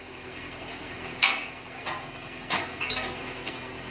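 Combine harvester's engine running steadily at idle. Over it come a few sharp metal clanks, the loudest about one and a half seconds in and the others following within the next two seconds.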